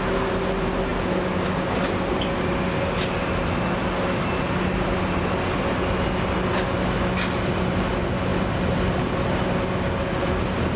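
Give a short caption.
Boeing 737-500's CFM56 turbofan engines running for takeoff: a high thin whine over a steady hum.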